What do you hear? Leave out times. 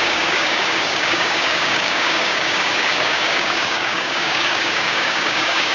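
Shower running, a steady spray of water falling.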